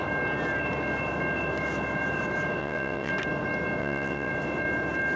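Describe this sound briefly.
Norfolk Southern locomotive's multi-chime air horn sounding one long, steady chord, over the low rumble of the train.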